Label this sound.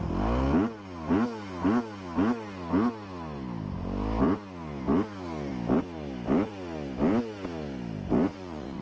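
dirt bike engine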